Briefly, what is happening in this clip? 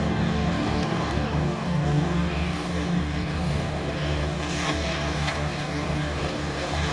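Camera drone's propellers whirring steadily.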